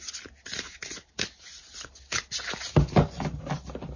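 A deck of tarot cards being shuffled and handled by hand, with short crisp card sounds and a louder thump about three seconds in.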